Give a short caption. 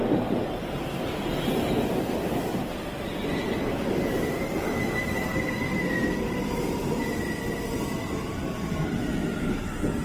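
Boston MBTA Red Line subway train pulling into the station.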